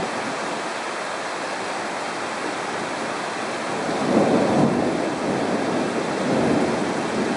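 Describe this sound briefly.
Steady rain with rolling thunder.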